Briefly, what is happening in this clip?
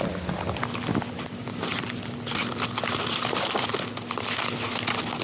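A small cardboard box being handled and its flap opened, with crinkling and rustling of the individually plastic-wrapped masks inside.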